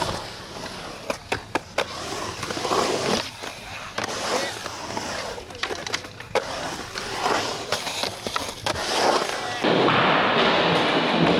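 Skateboard wheels rolling on concrete ramps, broken by several sharp clacks of the board popping and landing. About nine seconds in, it changes to louder, steadier rolling of a skateboard on wooden ramps.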